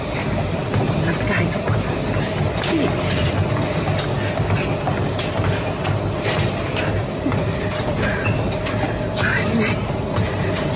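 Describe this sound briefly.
A woman talking over a steady low mechanical rumble, with scattered knocks and clicks throughout.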